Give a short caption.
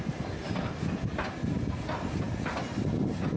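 GNR N2 class 0-6-2 tank steam locomotive running with a coach.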